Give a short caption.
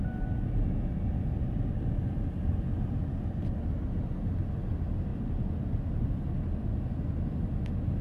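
Steady low rumble of tyres and engine from inside a moving car on the road.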